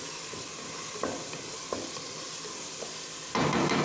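Green peas and masala sizzling in oil in a pan, at the frying stage of matar pulao before the water goes in. A spoon stirs and scrapes against the pan with a couple of single clicks, then a louder burst of scraping and clatter near the end.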